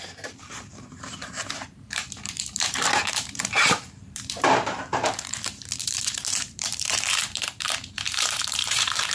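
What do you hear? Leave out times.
Clear cellophane wrap around a stack of trading cards being torn open and crumpled by hand, a long stretch of dense crinkling.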